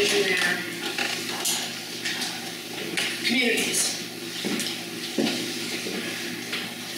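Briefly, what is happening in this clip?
A woman's voice speaking in short, broken phrases.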